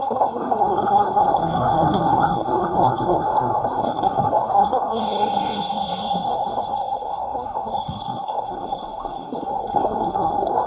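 Scuba regulator breathing and exhaled bubbles underwater, with a brief higher hiss about four and a half seconds in and a sharp click near the end.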